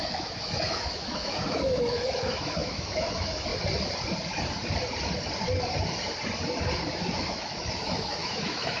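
Steady rush of water falling down a waterfall.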